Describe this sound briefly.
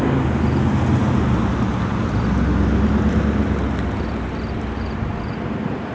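Car driving on a road.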